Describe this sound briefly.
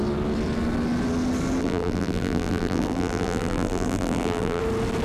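2018 Yamaha R1's crossplane inline-four running hard under way, its note climbing in steps as it pulls through the gears over wind rush.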